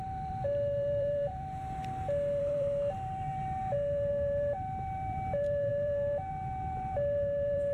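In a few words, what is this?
crossing alarm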